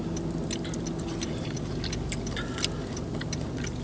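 Soft eating sounds: a plastic fork picking at greens in a foam cup and chewing, heard as many small irregular clicks over a steady low hum inside a car cabin.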